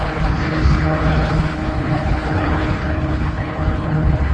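Distant Boeing 777-300ER jet airliner climbing away after take-off: a steady rumble from its twin GE90 turbofan engines, with a few faint steady hum tones.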